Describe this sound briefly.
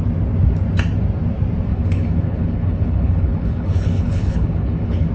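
Crab leg shells cracking and snapping as the meat is picked out by hand: a few short, sharp crackles spread through, over a steady low hum.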